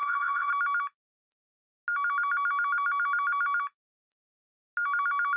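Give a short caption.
Phone ringing with a classic trilling two-tone ring.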